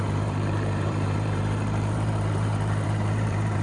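Tractor engine running at a steady speed while the tractor drives along the road, a constant low drone with no change in pitch.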